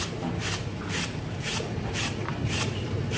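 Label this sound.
food handling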